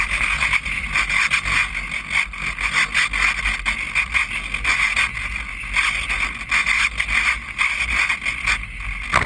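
Onboard sound of a radio-controlled plane in flight: its motor and propeller running steadily, with wind buffeting the camera. About nine seconds in, the plane crashes into brush with a clatter of branches, and the propeller keeps spinning afterwards.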